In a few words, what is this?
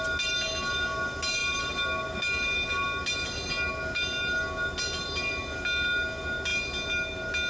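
locomotive bell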